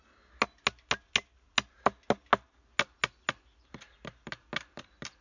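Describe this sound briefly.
Small hammer tapping chicken-wire netting and its staples against a wooden fence post.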